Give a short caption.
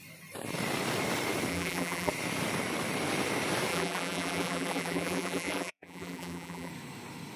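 Sawmill band saw running, its blade ripping lengthwise through logs.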